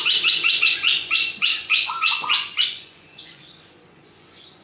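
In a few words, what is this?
dove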